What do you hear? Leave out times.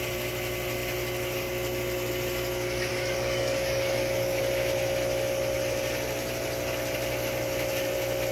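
Aquarium pumps running with a steady motor hum over water splashing from the return outlet onto the tank surface.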